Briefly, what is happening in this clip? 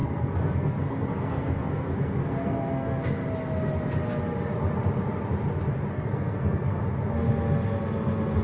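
Frankfurt tram in motion, heard from inside the car: a steady rumble of wheels on rail under the thin whine of the traction motors. The whine glides up in pitch.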